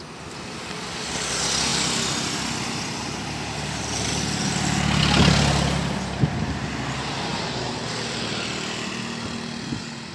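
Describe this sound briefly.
Road traffic passing on the bridge roadway close by, each vehicle swelling and fading.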